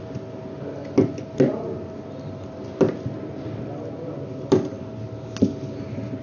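Battery spot welder joining nickel strips to NiCd cells: about eight sharp snaps at uneven intervals, two of them in quick pairs, over a steady hum.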